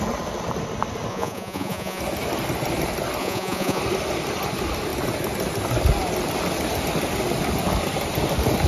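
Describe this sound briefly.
Gauge 1 model trains running along the track.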